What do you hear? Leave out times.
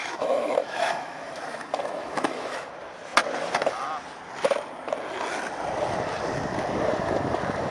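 Skateboard wheels rolling on concrete, broken by sharp clacks of the board popping, landing and striking obstacles.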